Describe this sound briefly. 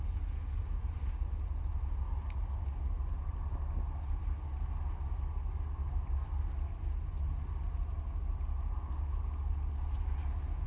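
Steady wind rumble on the microphone over the wash of the sea at a breakwater, with the low, distant running of a large container ship heading out.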